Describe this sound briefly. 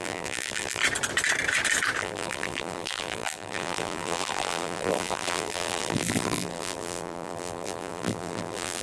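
Camp gear being handled and rummaged through in a kitchen box: a run of small clinks, clicks and rattles of metal and plastic items.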